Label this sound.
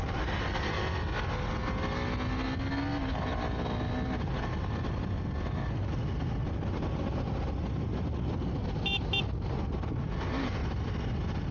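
motorcycle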